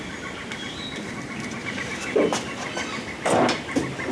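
Low-level handling sounds at a car's open hood: a sharp knock about two and a half seconds in and a short rattle of hits about a second later.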